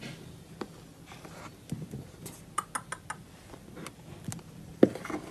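Handling noise: scattered light clicks, taps and rubbing against hard plastic, with one louder knock about four and a half seconds in.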